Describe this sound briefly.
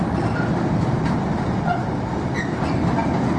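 Freightliner Class 66 diesel locomotive.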